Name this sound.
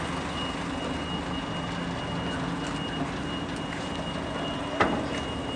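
mechanical hum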